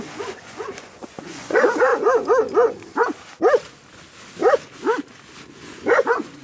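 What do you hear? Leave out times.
A dog barking over and over in runs of quick barks.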